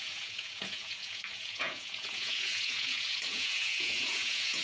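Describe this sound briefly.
Pork pieces frying in a metal wok: a steady sizzle, with a metal spoon scraping and knocking against the pan as the meat is stirred.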